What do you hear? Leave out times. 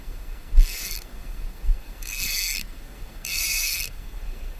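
Fly reel's ratchet clicker buzzing in four short bursts, as line is pulled off the reel by hand.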